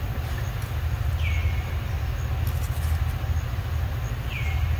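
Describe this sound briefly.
A steady low rumble throughout.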